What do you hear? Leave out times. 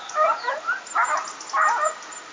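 A pack of scent hounds giving tongue on a hare's trail.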